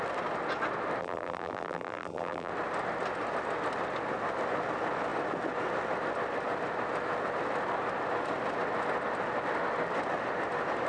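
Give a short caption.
Lorry cruising at steady speed, heard from inside the cab: an even rumble of engine and tyres on the road, with a faint constant tone running through it.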